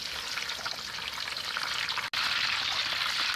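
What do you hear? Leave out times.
Rolled pork belly deep-frying in a wok of hot oil: a steady sizzle with scattered small pops and crackles.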